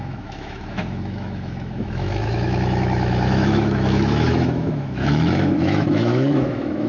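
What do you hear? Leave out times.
Jeep TJ engine revving up and down under load as it crawls up a rock ledge, with a few knocks from the tires and body on the rock.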